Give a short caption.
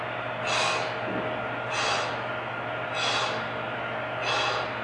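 A man breathing hard from the exertion of a high-intensity leg-press set.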